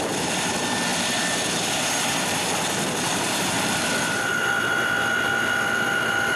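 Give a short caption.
CH-47J Chinook helicopter's twin turboshaft engines and rotors running, a loud steady rush.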